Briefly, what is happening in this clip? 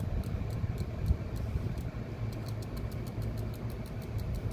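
A steady low mechanical hum with a fast, even ticking over it, like a small machine running.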